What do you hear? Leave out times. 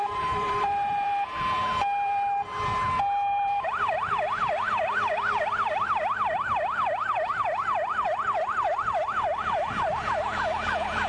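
Several fire engine sirens sounding at once from a slow-moving column of fire trucks.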